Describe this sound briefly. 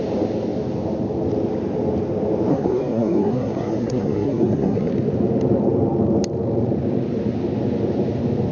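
Distant F-15 fighter jets' engines high overhead.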